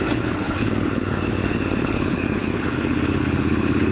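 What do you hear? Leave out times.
Triumph Scrambler 1200 XC's 1200 cc parallel-twin engine idling.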